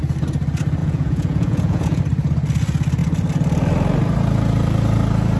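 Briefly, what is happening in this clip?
Side-by-side ATV's engine running steadily as it drives along a rough dirt trail, heard from the driver's seat, a steady low drone with noise over it.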